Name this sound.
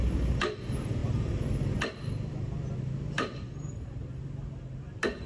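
sledgehammer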